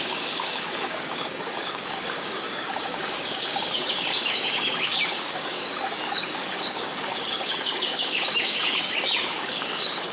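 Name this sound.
birdsong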